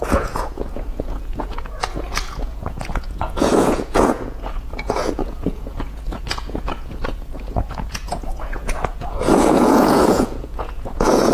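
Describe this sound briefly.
Close-up eating sounds of a person slurping and chewing instant noodles in broth: small wet mouth clicks and chopstick taps throughout, broken by three loud slurps.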